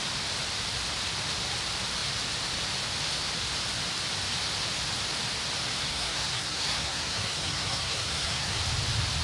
Gerard Nerval, Chimery
sonet ostatni : Złote wersy (Vers dorés)
przekład Anka Krzemińska [Anna Sileks]
Ach cóż! Wszystko jest wrażliwe!
Pitagoras
Człowieku ! Wolnomyślicielu ! - sądzisz, żeś jeden myślący
W świecie tym, gdzie życie w każdej rzeczy lśniące :
Od sił coś opanował twa wolność zależny
Lecz Wszechświat twoje znawstwa głucho sponiewierzy.
Szanuj w bestii jej siłę działająca :
W każdym kwiecie jest dusza w Naturze wschodząca ;
W metalu jest ukryta miłości misteria :
Wszystko jest wrażliwe ! I mocy z bytu twego pełne !
Strzeż się w ślepym murze szpiegującego wzroku :
Przy każdej materii słowo krąży boku ...
Nie wymuszaj jej służby obojętnym celom !
Często w mrocznym bycie Bóg ukryty mieszka ;
I jak narodzone oko pokryte jest rzęsami
W łupinie czysty duch wzrasta wzmocnionej kamieniami !
Vers dorés
Homme ! libre penseur - te crois-tu seul pensant
Dans ce monde où la vie éclate en toute chose :
Des forces que tu tiens ta liberté dispose